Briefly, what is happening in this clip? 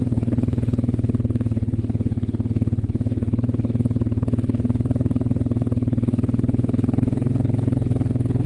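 Honda Rancher 420 ATV's single-cylinder four-stroke engine running while riding, its pitch rising and falling as the throttle is worked.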